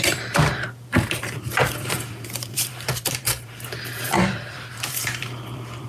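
Scattered light clicks and taps, with one louder knock about four seconds in, over a faint steady low hum.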